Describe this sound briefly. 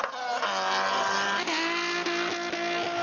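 Car engines at full throttle, pitch climbing and dropping through gear changes as cars launch in a drag race.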